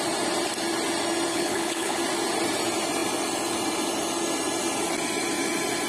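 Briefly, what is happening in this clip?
Piranha PVC-4005 12-volt car hand vacuum running steadily with a constant motor whine, its crevice nozzle sucking at grit and dirt on a rubber floor mat.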